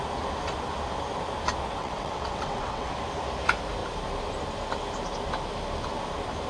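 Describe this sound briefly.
Hand-carving a burl-wood kuksa cup.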